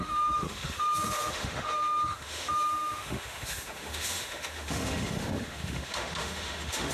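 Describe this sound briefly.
Front-loader garbage truck emptying a dumpster.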